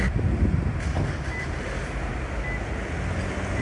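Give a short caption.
City street traffic noise.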